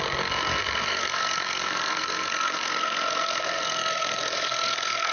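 Cordless drill running steadily under load in wood framing, with a constant motor whine.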